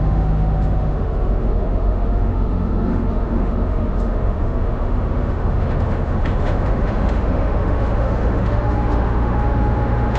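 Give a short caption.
The Leyland 680 11.1-litre diesel engine of a 1976 Leyland Leopard city bus running steadily, its note shifting in pitch several times, with a few faint clicks.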